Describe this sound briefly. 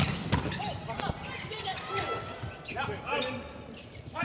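A volleyball being struck during a rally.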